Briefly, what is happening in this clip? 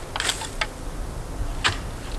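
Narrow steel spade chopping and scraping into shale and stony soil at the bottom of a post hole.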